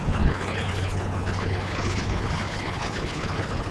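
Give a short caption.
Farm tractor's engine running steadily as it hauls a loaded trailer of rice sacks.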